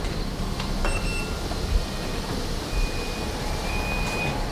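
Lift lobby with a steady low rumble as the lift arrives and its doors open, with a couple of clicks about half a second in and a few faint, short high beeps.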